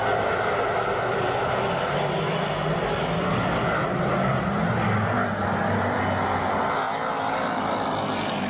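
A pack of dirt-track race cars running at speed together, many engines blending into one loud, continuous drone that rises and falls a little as the cars go around.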